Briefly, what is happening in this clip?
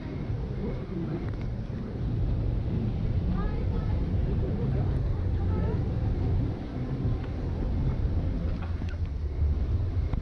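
Steady low rumble of water churning in a river-rapids ride's loading channel as circular rafts float through.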